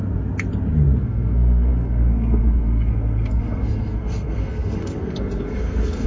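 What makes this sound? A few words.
car engine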